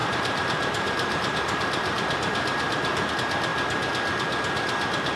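Ship's two-stroke marine diesel main engine running, heard as a steady engine-room din with a fast, even ticking and a steady high whine over it.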